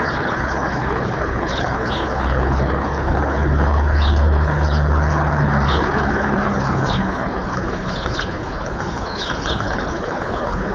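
Small garden birds chirping, with short high calls scattered throughout over a steady background hiss. A low hum swells and fades in the middle.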